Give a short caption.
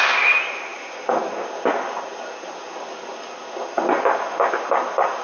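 Fireworks and other sharp bangs going off at midnight.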